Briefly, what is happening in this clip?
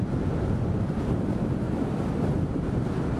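Wind buffeting the microphone of a camera on a moving e-bike: a loud, steady, deep rush of noise.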